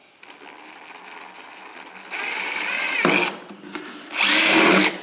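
Cordless drill boring a hole through a plastic coffee canister. It runs slowly for about two seconds, then runs at full speed in two bursts, the second one shorter.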